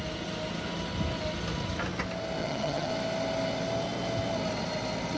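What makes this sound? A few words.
diesel engine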